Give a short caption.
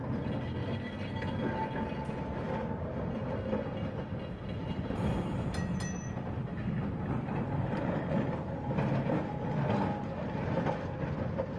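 Vintage electric trams rolling on steel rails, wheels clacking over the track joints and points.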